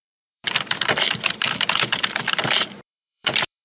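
Rapid computer-keyboard typing for about two seconds, then a single click about half a second later, as of text typed into a search box and the search button pressed.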